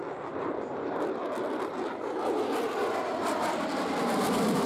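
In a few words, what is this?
jet engine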